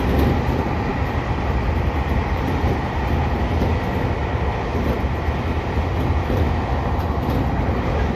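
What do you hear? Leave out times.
Seibu 2000 series electric commuter train running along the line, a steady rumble of wheels on rails and running gear heard from inside the front of the car, with a faint steady whine above it.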